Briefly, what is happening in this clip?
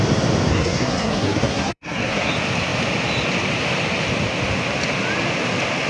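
Ocean surf breaking and washing over a rocky reef shore.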